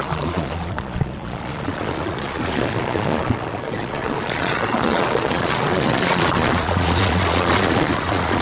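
A hooked sockeye salmon splashing and thrashing in shallow river water as it is dragged toward the bank. The splashing grows louder through the second half, over a steady low hum.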